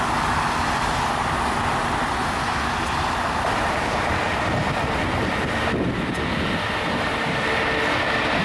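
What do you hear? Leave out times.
Jet airliner engines in three clips cut together. First a twin-engine Boeing 777 taxiing.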